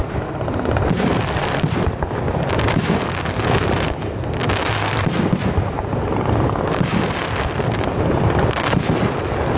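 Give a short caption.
Fireworks display: many sharp bangs from bursting shells, some in quick clusters, over a continuous crackle between them.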